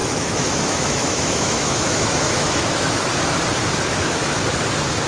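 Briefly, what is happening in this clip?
White water of a small waterfall rushing steadily down a sloping rock slab, heard close up.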